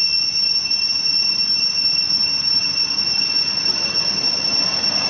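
Cicadas droning, one steady high-pitched unbroken tone over a background hiss.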